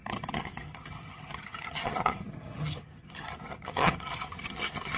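Box turtle scrabbling in a cardboard box: irregular scraping and scratching of its claws and shell on the cardboard, with one sharp knock about four seconds in.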